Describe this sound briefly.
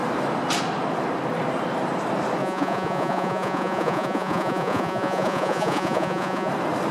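Steady rushing background noise of an underground station.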